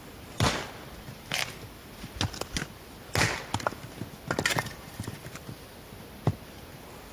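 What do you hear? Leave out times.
Axe chopping firewood on a chopping block.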